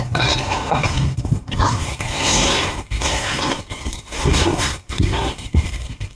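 A cast-iron skillet lid and a china plate being handled over a small twig-burning stove: a few sharp knocks and clinks, a brief squeak near the start, and a soft hiss about halfway through.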